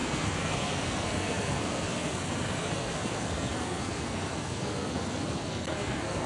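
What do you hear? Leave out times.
Waterfall.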